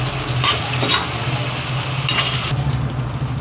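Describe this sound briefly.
Curry gravy with potatoes sizzling in an iron wok while a metal spatula stirs it, scraping and knocking against the pan several times over a steady low hum.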